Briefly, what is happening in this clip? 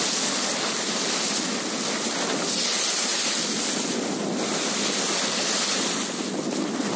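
Wind blowing across the microphone over the steady wash of sea waves, with brief louder gusts now and then.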